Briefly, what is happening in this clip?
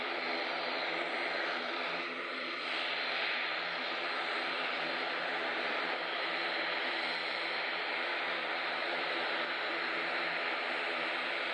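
The ATR 72-500's twin turboprop engines and six-bladed propellers running at taxi power: a steady drone of layered propeller tones over a hissing engine whine.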